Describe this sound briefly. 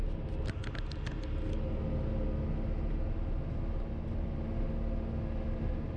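Backhoe loader's diesel engine running steadily under load while pushing wet, heavy snow with a front snow pusher, heard from inside the cab.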